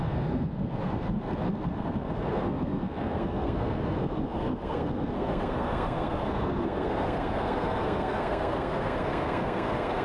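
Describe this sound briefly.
Loud, steady rush of wind buffeting a body-worn camera's microphone as a rider speeds down a long zip wire. A wavering hum runs under the wind.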